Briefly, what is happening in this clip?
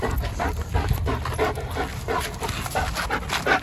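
German Shepherd dog panting hard in quick, rhythmic breaths while tugging at a ball-on-a-rope toy.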